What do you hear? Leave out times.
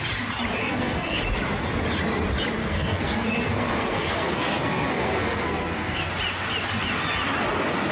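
Steady outdoor wind and water noise that slowly grows louder.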